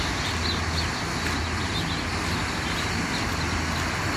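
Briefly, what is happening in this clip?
Steady low motor rumble with a wash of background noise, interrupted by faint short high chirps.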